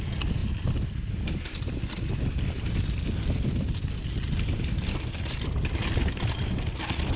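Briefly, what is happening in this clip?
Mountain bike ridden fast over rough dirt singletrack: a steady rumble of tyres and wind buffeting the camera microphone, with frequent knocks and rattles as the bike hits bumps and rocks.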